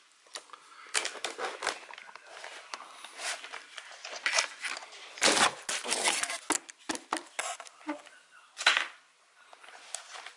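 Hands handling a laptop LCD panel and pulling it free of its adhesive tape: irregular sharp clicks, taps and rustles, the loudest about halfway through and again near the end.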